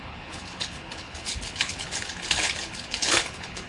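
Foil wrapper of a Panini Prizm football card pack crinkling and tearing as it is opened by hand: a run of crackly rustles, the two loudest near the end.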